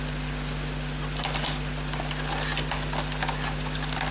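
A few faint clicks and taps from hands fitting a small black part of the cassette deck's power-switch assembly, with a small cluster of clicks near the end, over a steady low hum.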